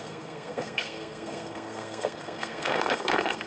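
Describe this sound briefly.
Potting soil and fertilizer being stirred by a gloved hand in a fabric grow bag: a soft rustling with scattered small crunches.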